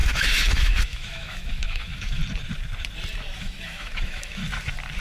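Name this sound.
handling noise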